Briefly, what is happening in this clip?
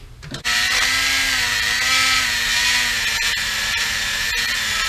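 A corded rotary tool with a small wire brush scrubbing out the barrels of a pressure washer pump.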